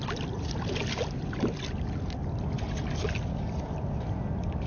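Shallow water sloshing and splashing against shoreline rocks as a hooked fish is let go into it by hand. There are short irregular splashes, most of them in the first couple of seconds, over a steady wash of water.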